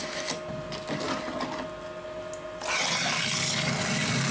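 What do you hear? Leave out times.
Electric potter's wheel running with a steady motor hum.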